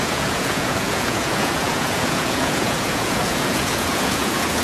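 Heavy rain falling steadily on pavement and cars, a dense even hiss.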